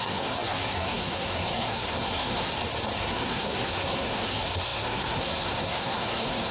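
Papdi discs of wheat-flour and semolina dough deep-frying in very hot oil: a steady sizzling and bubbling.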